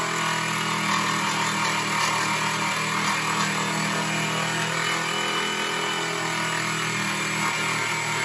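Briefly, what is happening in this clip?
Benchtop milling machine spindle running steadily, a 6 mm end mill cutting brass as the rotary table is cranked by hand to enlarge a hole.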